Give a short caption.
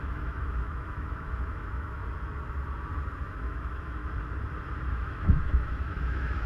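Wind from a paraglider's flight rushing over the camera microphone.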